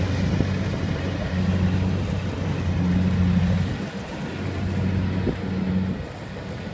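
Engine of a compact rice combine harvester running steadily at work, a low droning hum heard from a distance; it dips briefly about halfway and drops lower near the end.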